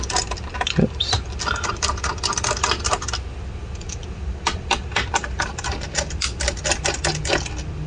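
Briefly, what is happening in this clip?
Pentalobe precision screwdriver backing screws out of a MacBook Pro's aluminium bottom case: clusters of small sharp metal clicks and taps with short pauses between them.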